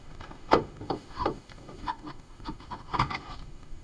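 Irregular clicks, knocks and rubbing of metal suspension parts as a coilover strut is worked into place on a VW T5 front hub during reassembly.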